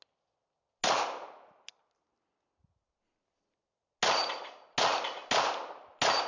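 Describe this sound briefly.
Glock 17 9mm pistol firing.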